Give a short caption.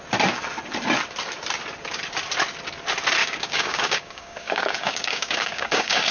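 Tent gear being handled during setup: irregular rustling and crinkling of fabric with clicks, clinks and knocks.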